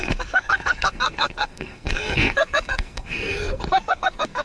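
A person's voice in quick, short, repeated syllables, with sharp knocks and rubbing from the body-worn camera being jostled in the snow.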